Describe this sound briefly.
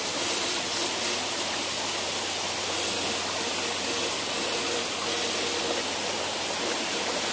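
Shallow creek water splashing and sloshing around a person's legs as they wade through it, a steady, even rush of water.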